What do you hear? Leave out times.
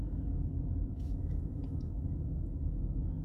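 Steady low rumble of a car's engine and tyres heard from inside the cabin while the car is driven.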